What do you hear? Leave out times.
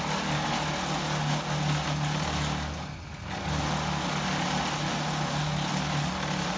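Concrete mixer running steadily with a low hum.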